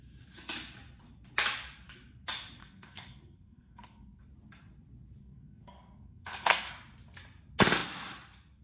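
Gas blowback airsoft rifle (M4-style GBBR) being readied with a few metallic clicks and clacks, then firing twice with loud sharp cracks about a second apart as the bolt blows back onto a standard buffer.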